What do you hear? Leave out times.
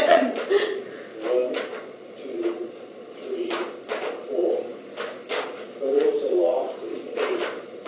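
People talking quietly, with sharp light clicks and knocks scattered between the words.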